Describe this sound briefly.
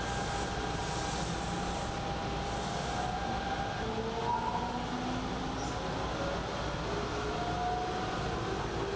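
Hanshin 5500-series electric train running, a steady rumble with several faint tones sliding slowly up and down in pitch over it.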